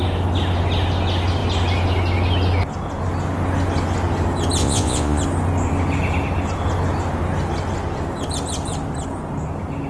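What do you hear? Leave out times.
Wild birds chirping in short trills at several points.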